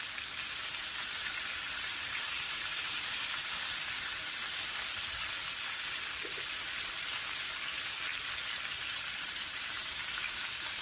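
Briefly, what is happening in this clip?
Beef pot roast searing in hot oil in a skillet: a steady sizzle.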